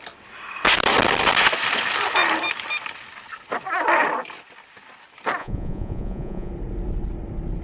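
A vehicle collision: a sudden loud crash about a second in, with crunching and breaking for a couple of seconds. After a cut, a steady low rumble of a running vehicle.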